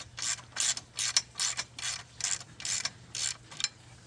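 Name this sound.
ratchet wrench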